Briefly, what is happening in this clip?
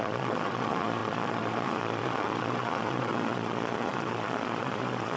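Passenger ferry's engine running steadily under way: a constant low drone with a broad rushing noise over it.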